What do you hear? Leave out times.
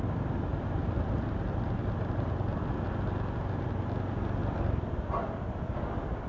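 Steady city road traffic noise.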